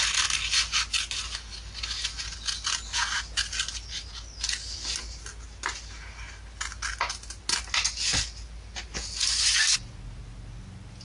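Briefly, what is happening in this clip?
Scissors snipping through a sheet of heat transfer paper, with the paper rustling as it is turned by hand.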